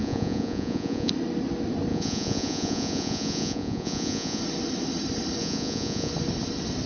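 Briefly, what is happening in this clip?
Steady mechanical drone of flight-line machinery.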